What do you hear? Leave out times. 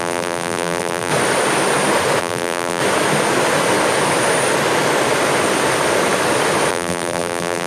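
Stream water running steadily, an even rushing sound with no breaks.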